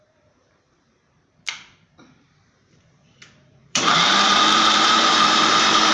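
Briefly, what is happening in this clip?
Electric mixer-grinder with a pressure-style jar lid: a few sharp knocks as the lid is seated and held down.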